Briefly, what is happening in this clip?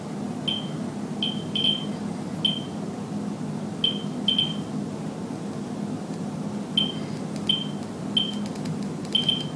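Geiger counter with a Ludlum Model 44-9 pancake probe counting a rainwater sample, each detected count a short high beep. The beeps come at irregular, random intervals, singly and now and then in quick pairs, about a dozen in all.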